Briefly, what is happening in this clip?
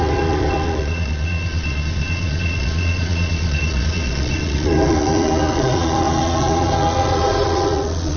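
A Union Pacific diesel locomotive's air horn sounds a short blast.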